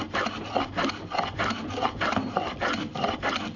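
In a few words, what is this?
hand plane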